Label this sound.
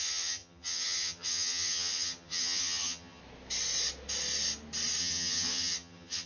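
aerosol spray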